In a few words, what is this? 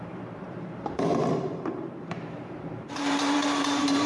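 blender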